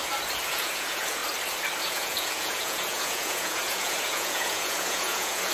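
Steady rain falling, an even hiss with a few nearer drips.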